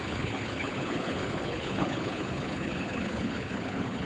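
Steady low rumble of vehicle engines and traffic noise.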